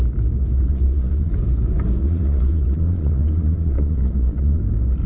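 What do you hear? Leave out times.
Wind rumbling over the microphone of a bike-mounted action camera while a mountain bike rides along, loud and steady, with occasional faint clicks and knocks from the bike over the road surface.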